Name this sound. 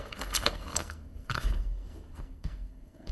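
art supplies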